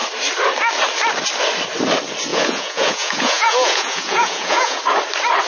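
A Malinois-type dog biting and tugging a leather bite sleeve, letting out short, high whines every second or so over the rustle and scuffle of the struggle in dry grass.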